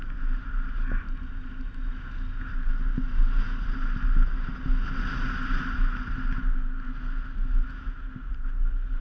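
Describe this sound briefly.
Steady rush of wind over the camera's microphone and edges scraping over groomed snow on a downhill run.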